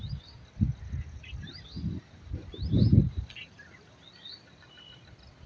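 Small birds chirping in short, repeated rising calls, over wind buffeting the microphone in low rumbling gusts, the strongest about three seconds in and again near the end.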